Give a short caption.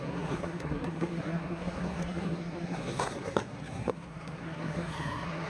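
Rock-crawler buggy's engine running steadily while the rig works against a rock ledge, with several sharp knocks and scrapes of tyres and rock.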